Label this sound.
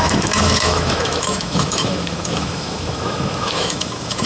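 steel wire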